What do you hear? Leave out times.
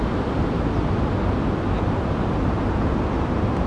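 Steady outdoor background noise.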